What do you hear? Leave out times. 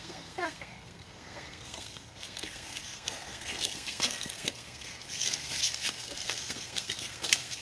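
Footsteps crunching and rustling through dry fallen leaves and twigs on a woodland path, in an irregular run of short crackles.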